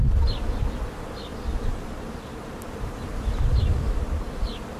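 A honeybee buzzing steadily as it is held between fingers and pressed to the forearm to sting. Gusts of low wind rumble on the microphone, strongest right at the start, and faint short high chirps about once a second.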